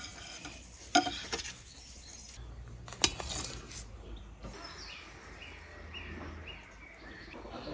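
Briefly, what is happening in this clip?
A knife cutting baked pastries.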